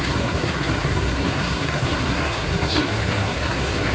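Steady trickle of water into a koi pond, under a low rumble.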